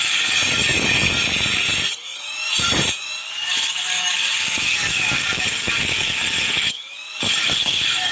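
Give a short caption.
Handheld angle grinder with a diamond disc cutting into a stone cladding slab in repeated short passes. The grinding noise breaks off several times as the disc is eased out, and the motor's whine rises back up in pitch before the next bite.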